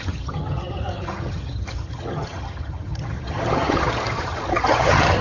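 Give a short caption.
Water buffalo in a mud wallow grunting, with wet mud sloshing and splashing as it moves.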